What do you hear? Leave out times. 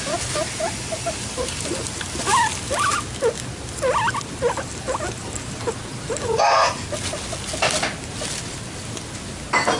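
Guinea pig nibbling and chewing parsley among hay bedding.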